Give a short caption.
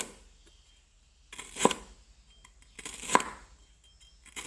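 Lemongrass stalk sliced into thin rings with a heavy knife on a thick wooden chopping board.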